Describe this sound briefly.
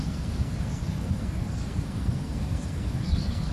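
Outdoor ambience.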